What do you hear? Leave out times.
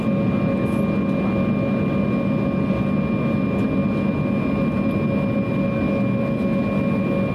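Cabin noise inside an Embraer 190 on the ground, its two General Electric CF34-10E turbofans at idle: a steady rumble with a high engine whine at a few fixed pitches.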